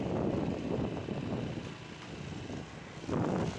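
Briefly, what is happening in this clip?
An engine running steadily.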